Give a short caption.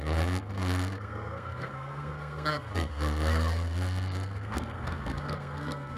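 On-board sound of a micro banger race car: its engine revving up and down, with metal scraping and clattering from contact with other cars.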